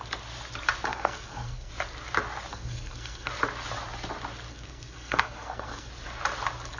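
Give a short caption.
A wooden spoon stirring wet pão de queijo dough in a bowl, the manioc-starch dough freshly wetted with warm water.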